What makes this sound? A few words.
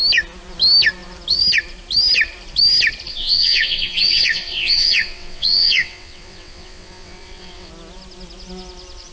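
eagle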